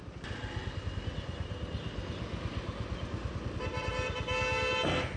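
Royal Enfield Classic 350's single-cylinder engine running under way with a steady low, fast thumping. About three and a half seconds in, a vehicle horn sounds for just over a second.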